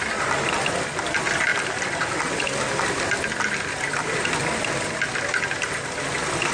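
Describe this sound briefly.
Lego Great Ball Contraption modules running: many small plastic balls clattering through a motorized step lifter and down ramps, a busy, steady rattle of small clicks.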